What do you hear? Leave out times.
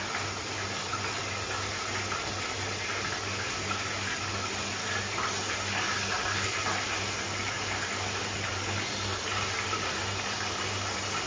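Chicken pieces frying in oil in a covered frying pan over a gas burner: a steady sizzling hiss with a few brief pops, over a low steady hum.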